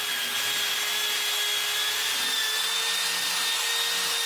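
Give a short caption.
Corded high-speed drill running at full speed, driving a router-style morticer cutter into a door edge to cut a latch mortise. A loud, steady motor whine with a noisy cutting hiss.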